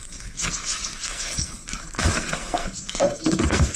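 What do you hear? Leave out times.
Irregular knocks and clatters, several of them sharp.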